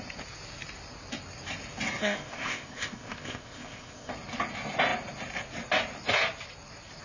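Plastic bucket beetle trap and its metal vane plate being handled: rustling and scraping, then three sharp knocks in the last few seconds.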